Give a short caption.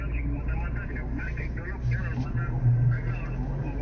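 Steady low drone of a car's engine and tyres heard from inside the cabin while driving, with muffled voices over it.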